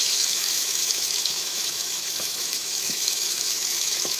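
Sliced onions sizzling in hot oil in a pressure cooker pot, a steady hiss, with a few light knocks of a wooden spatula stirring them against the pot.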